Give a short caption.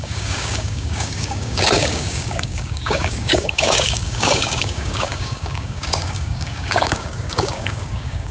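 Scattered soft rustles and clicks of close handling of fishing line and gear, irregular and of differing loudness, over a steady low background rumble.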